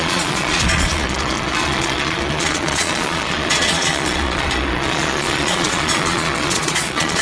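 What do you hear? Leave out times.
Steel-ball skew rolling mill running: a steady heavy machine hum with rapid, irregular metallic clicks and knocks of steel balls.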